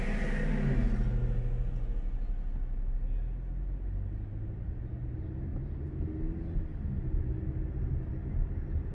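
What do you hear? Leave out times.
Car engine and road rumble heard from inside the cabin while driving in slow city traffic.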